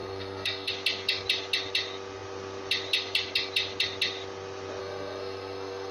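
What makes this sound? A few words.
lizard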